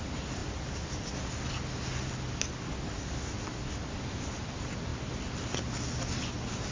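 Wooden knitting needles working thick wool yarn while purling: faint soft scratching and rubbing of yarn over the needles, with one light click of the needles about two seconds in, over a faint steady hum.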